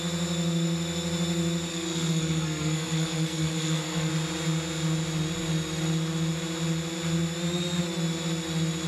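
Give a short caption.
3DR X8 coaxial multirotor's electric motors and propellers droning steadily, heard from on board.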